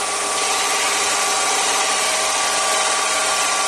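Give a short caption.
Chinese mini lathe running with a steady motor whine while a carbide insert on a ball turning attachment cuts a concave radius into a brass bar. A high-pitched cutting noise comes and goes in stretches.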